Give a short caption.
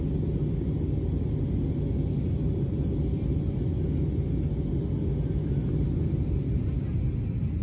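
Steady cabin rumble of an Airbus A320neo in descent, engine and airflow noise heard from a window seat, with a faint steady hum above the low roar.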